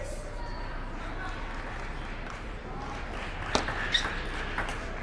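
Table tennis ball being struck back and forth in a rally: sharp clicks of the celluloid ball on rackets and table, the loudest about three and a half seconds in and then every half second or so. They are heard over the steady hiss of a large hall.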